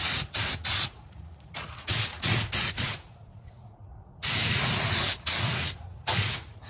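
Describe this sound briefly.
Gravity-feed compressed-air paint spray gun laying clear coat, hissing in bursts each time the trigger is pulled.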